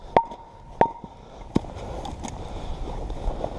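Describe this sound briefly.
An axe splitting a piece of firewood.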